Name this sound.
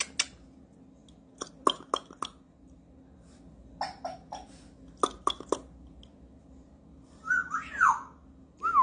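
parrot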